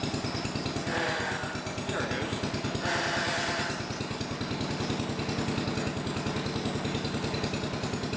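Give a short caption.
The John Deere 312 garden tractor's single-cylinder Kohler engine running steadily.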